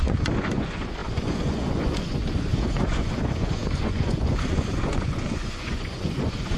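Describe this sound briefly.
Commencal downhill mountain bike descending a trail at speed: heavy wind rumble on the GoPro microphone, tyres rolling over dirt and rocks, and frequent knocks and rattles from the bike over bumps.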